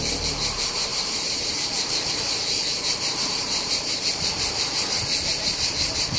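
Cicadas in a chorus: a steady, high-pitched buzzing that pulses rapidly, about six pulses a second.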